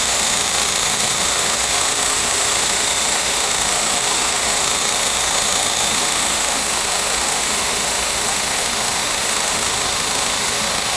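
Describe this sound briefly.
16mm film projector running steadily: an even mechanical whirr and clatter with hiss, unchanging throughout.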